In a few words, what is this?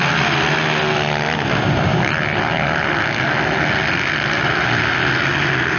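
motocross bikes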